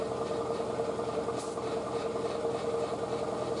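Shop air compressor running steadily, a constant mechanical hum at one pitch. A brief hiss about one and a half seconds in.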